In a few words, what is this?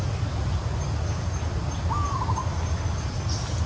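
bird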